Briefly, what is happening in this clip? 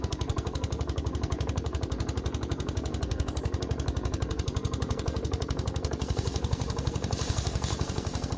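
A motor running steadily with a rapid, even pulse.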